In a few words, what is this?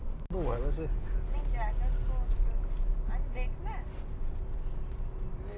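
car interior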